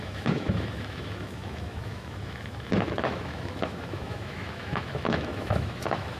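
Distant aerial fireworks going off: about ten irregular sharp bangs, some single and some in quick pairs, over a steady low background hiss.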